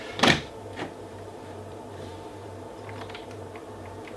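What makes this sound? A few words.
equipment handling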